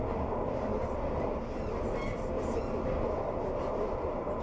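CAF Urbos 3 tram running along the track, heard from inside the driver's cab: a steady rumble of wheels on rail and traction motors, with a few light clicks.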